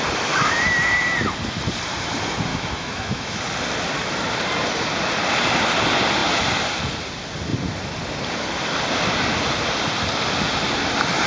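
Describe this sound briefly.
Small waves breaking and washing up a sandy beach.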